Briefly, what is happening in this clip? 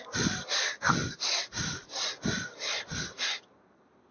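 A man breathing hard and fast through his mouth, about a dozen sharp, forceful breaths in quick succession, from the strain of a heavy dumbbell press set.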